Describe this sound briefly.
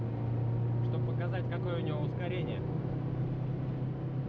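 Moskvich-403's M-412 four-cylinder engine, breathing through a freshly fitted Weber carburettor, heard from inside the cabin on the move. The engine note climbs in pitch in several runs, broken by gear changes, as the car accelerates along the highway.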